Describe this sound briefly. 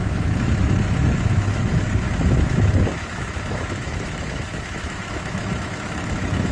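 Cummins diesel engine of a JLG telehandler idling steadily.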